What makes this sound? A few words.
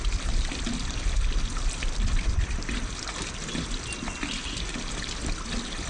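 water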